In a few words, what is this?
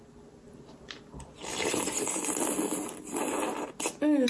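eating soup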